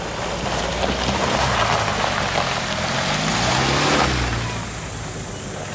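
Range Rover Evoque driving through a shallow creek ford: water rushing and splashing around the wheels, loudest in the middle, with the engine note rising and then easing off about three and a half seconds in.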